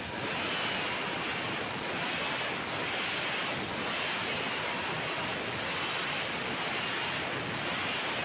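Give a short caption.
Stihl MS 382 two-stroke chainsaw at full throttle ripping lengthwise along a timber beam.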